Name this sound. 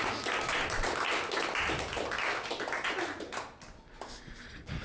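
clapping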